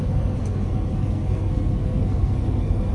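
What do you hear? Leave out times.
Steady low rumble of a semi truck cruising at highway speed, heard from inside the cab: engine drone mixed with road noise.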